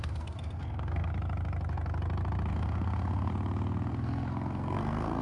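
Harley-Davidson Heritage Softail's V-twin engine running as the motorcycle rides off, its pitch rising near the end as it accelerates.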